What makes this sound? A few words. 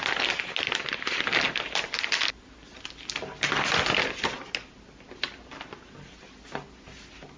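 plastic bag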